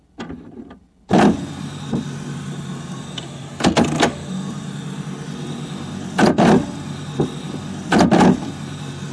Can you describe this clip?
Sound effects > Objects / House appliances
Recording of the complete cycle of a Canon Pixma TS3720 all-in-one printer. To get this recording, the microphones were placed inside the edge of the printer. Then we set the printer off. Do not attempt this yourself without an expert assisting you, as I had a printers expert with me when setting this up.